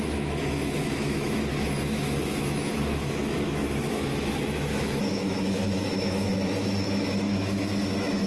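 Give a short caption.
Turboprop engines of a C-130 Hercules running on the ground: a steady, heavy propeller drone with a thin high whine.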